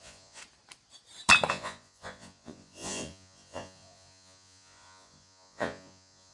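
Clatter of hard objects being handled: about six sharp knocks and clinks, the loudest about one and a half seconds in and the last near the end.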